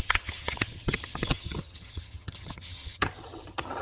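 Handling noises: a quick run of small clicks and taps with a few heavier low knocks, from hands working a thin plastic spatula among glass beakers and herb jars. About three seconds in, a longer rustle lasting about a second.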